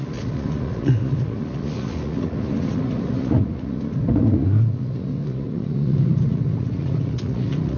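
Inside the cabin of a 2007 Daihatsu Terios TX, its 1.5-litre four-cylinder engine running with road noise while driving, the engine still cold. A sharp knock comes about three and a half seconds in, and the engine grows louder in the second half.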